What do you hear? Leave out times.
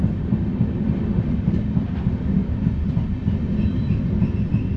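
A passenger train running at speed, heard from inside a coach. A steady rumble with a continuous rattle and clatter of the wheels on the track.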